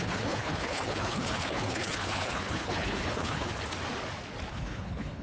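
Sea water washing and rushing at the surface, a steady noisy wash with a few faint splashes.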